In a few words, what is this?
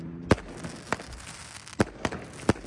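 firework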